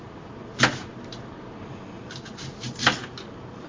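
Two sharp knocks about two seconds apart, with a few fainter clicks, over a faint low hum.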